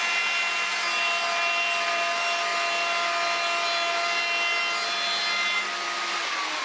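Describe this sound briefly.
Erbauer electric router fitted with a 12.7 mm Trend round-over bit, running at full speed as it cuts a rounded edge along a southern yellow pine shelf: a steady motor whine over the cutting noise.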